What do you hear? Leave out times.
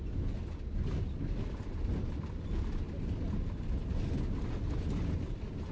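Intercity coach on the move: a steady low rumble of engine and road noise, with a few knocks here and there.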